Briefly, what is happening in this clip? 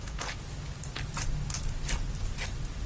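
Clear slime mixed with crushed eyeshadow powder being kneaded and stretched by hand, giving faint, irregular sticky clicks and pops, a few of them louder.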